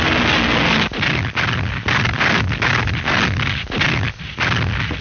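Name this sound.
aircraft engine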